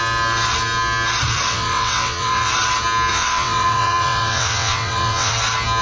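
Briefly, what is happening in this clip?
Brio Beardscape beard trimmer running with no guard, a steady electric buzz with many short crackles as its blade cuts through beard hair under the chin and along the neck.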